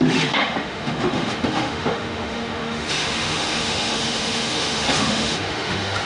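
Water running from a tap into a large stainless-steel pot in a sink: an even rush that lasts about two and a half seconds and stops abruptly. Two sharp knocks sound shortly before it, near the start.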